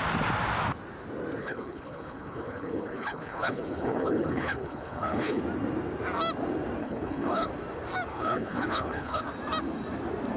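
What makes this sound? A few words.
goose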